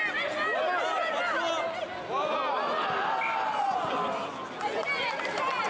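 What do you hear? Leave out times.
Many voices shouting and calling out over one another at a rugby sevens match, with some long drawn-out calls among them.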